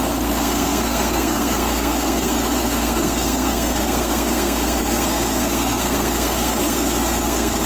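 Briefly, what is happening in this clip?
Woodland Mills HM122 sawmill's gas engine running steadily as its bandsaw blade cuts through a pecan log.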